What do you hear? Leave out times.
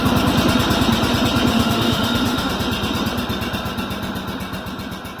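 A small engine running steadily with an even, rapid beat of firing pulses.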